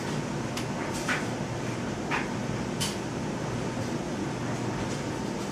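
Steady low background hum, with a few faint short ticks scattered through the first half.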